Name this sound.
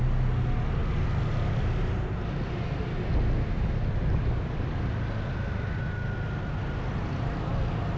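siren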